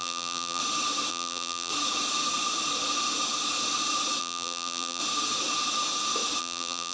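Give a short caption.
Model steam plant fired by a Castle steam boiler, standing in steam: a steady hiss with a few faint constant tones running through it.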